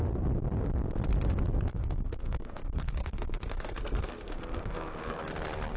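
WWII warbird piston engines passing low overhead. A rapid throbbing engine note swells about a second in, and near the end it turns into a drone whose pitch falls as an aircraft goes by.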